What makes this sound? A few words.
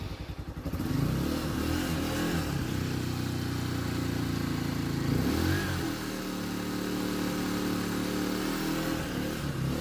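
motorcycle engine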